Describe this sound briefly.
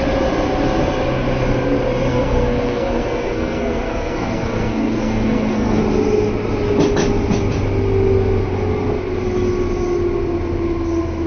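Tobu 9000-series electric train heard from inside the car as it slows: the whine of its traction motors and chopper control falls steadily in pitch over a steady rumble of wheels on rail.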